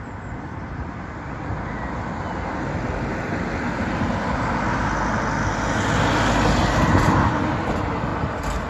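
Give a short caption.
Mercedes-Benz Treka minibus driving past.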